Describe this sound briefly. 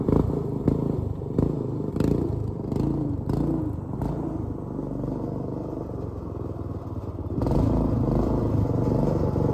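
Predator 420 single-cylinder four-stroke engine of a lifted golf cart running through a new rear exhaust, revving up and down as it drives. It grows louder and fainter as it moves near and away.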